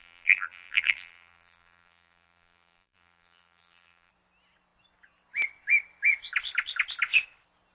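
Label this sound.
bird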